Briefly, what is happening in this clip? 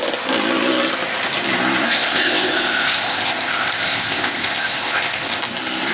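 Motocross dirt bike engines riding the track, revving up and down repeatedly as the riders work the throttle through turns and jumps.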